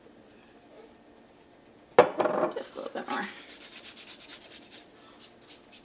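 Hands rubbing palm against palm, crumbling dried parsley into a pot of filling. It starts with a sudden loud rub about one and a half seconds in, then goes on as a quick run of short rubbing strokes.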